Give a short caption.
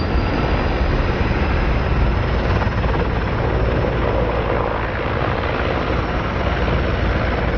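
Erickson S-64 Air-Crane heavy-lift helicopter hovering low.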